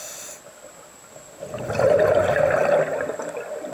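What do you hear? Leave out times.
Scuba diver breathing through a regulator underwater.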